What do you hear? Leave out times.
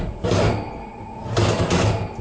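Metal wire racks clattering and scraping against each other and the pickup's bed as they are slid in, in a run of irregular loud rattling bursts.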